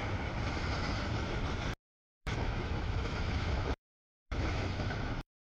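Double-stack container freight train rolling past a grade crossing: a steady low rumble and wheel noise. The sound cuts out completely for about half a second three times, roughly every one and a half seconds.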